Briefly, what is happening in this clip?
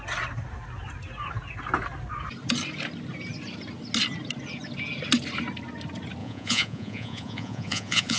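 Metal ladle scraping and clinking against a cooking pan as cooked food is scooped out into a bowl, in irregular separate knocks and scrapes.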